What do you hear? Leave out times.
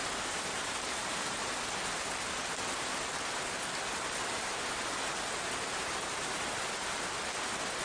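Steady rain falling as an even hiss, with a couple of single sharper drop ticks.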